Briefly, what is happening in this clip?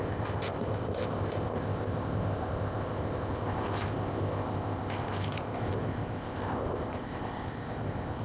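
Sharp crackles and pops scattered over a steady low hum as an overcharged LiPo battery pack fails and vents smoke inside a PVC containment tube.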